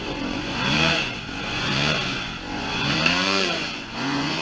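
KTM enduro dirt bike engine revved up and let fall again and again, about once a second, rising and falling in pitch: the bike is stuck and the rider is trying to power it up a steep slope.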